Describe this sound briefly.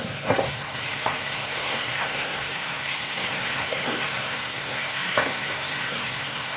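Chopped tomatoes and vegetables sizzling as they fry in a pan, stirred with a wooden spatula.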